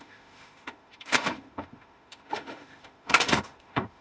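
A kitten's claws scratching and scraping at a hard black case: two short scrapes, about a second in and about three seconds in, with light clicks and taps between.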